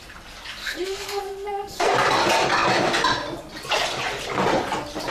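Water splashing in a kitchen sink in two loud bursts, the first about one and a half seconds in lasting over a second, the second shorter, about four and a half seconds in.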